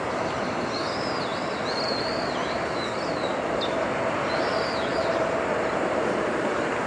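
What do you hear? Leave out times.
Small birds calling off and on with short, high, sweeping chirps, over a steady background hiss.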